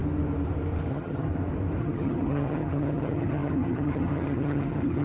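Interior sound of an MTR Metro-Cammell M-Train electric multiple unit running at steady speed: a continuous rumble of wheels on rail, with a steady motor whine over it.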